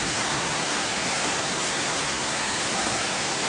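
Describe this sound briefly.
Loud, steady rushing noise like falling water, even throughout.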